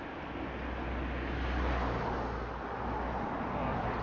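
Car traffic passing close by on a road: engine and tyre noise over a low rumble, swelling to its loudest about two seconds in and again near the end.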